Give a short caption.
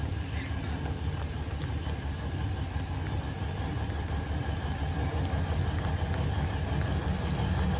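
Alishan Forest Railway red diesel locomotive DL-39 running as it moves slowly past.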